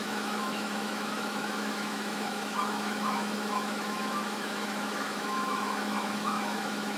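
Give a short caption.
A steady low hum with an even hiss, like a fan or other running machine in the room.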